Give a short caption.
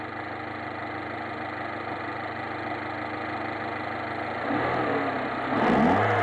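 Mini Cooper S's turbocharged 1.6-litre four-cylinder engine idling with a rattly idle.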